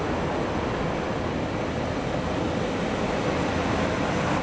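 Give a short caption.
Six-car set of GE Silverliner IV electric multiple-unit cars pulling away from the station, wheels running on the rails.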